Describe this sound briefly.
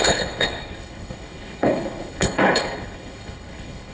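Lengths of 15 mm copper pipe knocking and clinking against each other and the wooden workbench as they are handled: about five sharp knocks, each with a short metallic ring.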